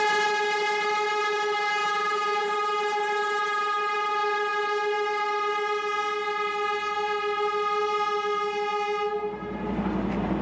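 Darjeeling Himalayan Railway diesel locomotive sounding one long, steady horn blast of about nine seconds as the train pulls out, stopping near the end; the rumble of the moving train carries on after it.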